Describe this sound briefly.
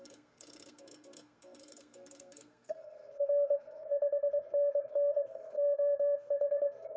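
Morse code (CW) on a ham transceiver.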